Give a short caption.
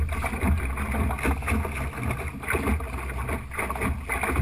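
Water slapping and splashing against the hull of an Optimist sailing dinghy under way, with frequent irregular knocks and a low wind rumble on the microphone.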